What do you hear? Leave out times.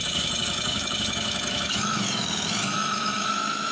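Power drill running as its bit cuts an angled hole into a kayak's plastic deck.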